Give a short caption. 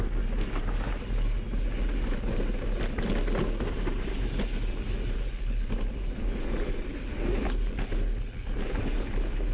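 Mountain bike ridden over a rough trail: a continuous rattle of many small knocks and clicks from tyres and frame over a heavy low rumble of wind on the microphone.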